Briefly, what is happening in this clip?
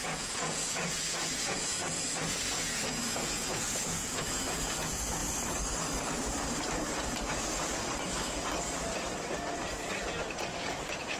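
Narrow-gauge steam locomotive pulling away and passing at close range: steady exhaust chuffs that quicken as it picks up speed.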